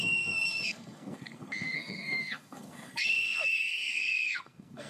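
A small child screaming in anger, three long high-pitched shrieks with the third the longest, over the low rumble of a shopping cart's wheels rolling on asphalt.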